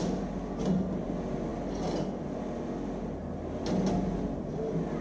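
Glass door pane of a portable stovetop oven being handled against its stainless-steel frame: a few sharp clinks and knocks, spaced a second or two apart, over a steady low hum.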